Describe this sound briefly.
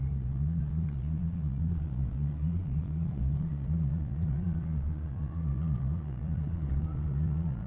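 A steady low mechanical hum with a rumble beneath it, like a running engine, holding even throughout.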